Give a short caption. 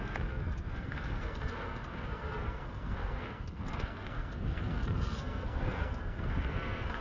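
Wind rushing over the camera microphone while a mountain bike rides fast down a dirt singletrack, with the tyres running over the dirt and many short rattles and knocks from the bike over rough ground.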